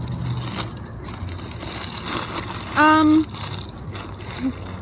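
Paper food wrapper crinkling while people eat, with one short, loud voiced sound about three seconds in.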